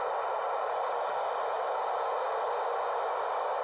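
Steady static hiss from an Icom ID-4100A 2m/70cm transceiver's speaker, its squelch open on a channel where no voice is coming through.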